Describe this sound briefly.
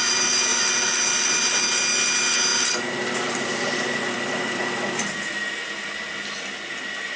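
Wood-cutting bandsaw cutting a curve through a wooden board.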